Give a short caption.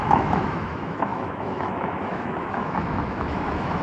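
Steady city road traffic: cars and vans running along a multi-lane road, heard as a continuous hum with slight swells as vehicles pass.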